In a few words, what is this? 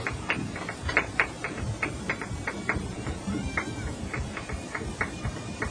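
percussion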